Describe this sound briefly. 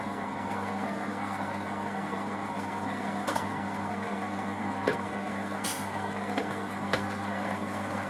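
Electric stand mixer running steadily on low speed, its motor humming as the flat beater turns a bowl of dry bath bomb mix.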